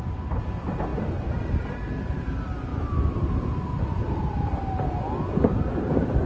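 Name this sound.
siren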